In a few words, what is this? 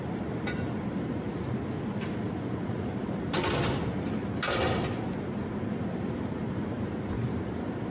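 altar vessels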